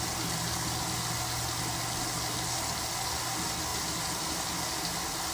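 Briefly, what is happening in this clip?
Bathroom ceiling exhaust fan running: a steady low hum under an even hiss.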